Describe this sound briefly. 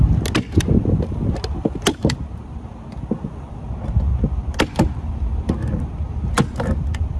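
DeWalt staple gun driving staples through a fabric liner into a wooden bed frame: about eight sharp clacks at uneven intervals, some in quick pairs, over a low rumble.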